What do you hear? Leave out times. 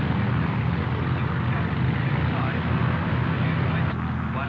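Light aircraft's piston engine and propeller running steadily: a glider tow plane.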